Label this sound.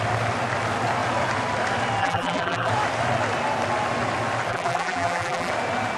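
applause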